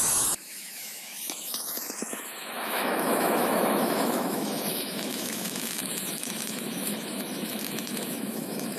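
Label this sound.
firecracker fuse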